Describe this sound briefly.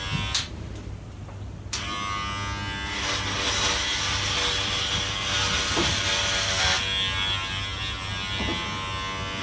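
Electric hair clipper buzzing steadily as it trims hair.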